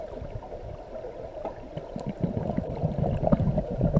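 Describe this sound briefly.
Scuba diver's breathing heard underwater.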